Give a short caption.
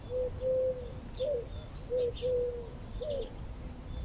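Outdoor birdsong.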